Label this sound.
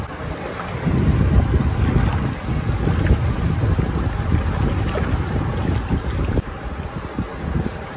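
wind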